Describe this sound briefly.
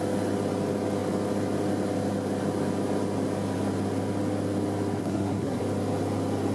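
The twin Pratt & Whitney R-985 radial engines and propellers of a Grumman G-21A Goose amphibian running steadily in flight, heard from inside the cockpit.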